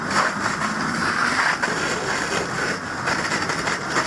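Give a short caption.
Fire hose nozzle spraying a steady water stream into a burning doorway: a constant hiss with scattered short crackles.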